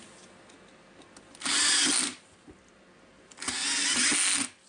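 Cordless drill-driver running in two short bursts, driving the screws that close a cordless drill's plastic housing.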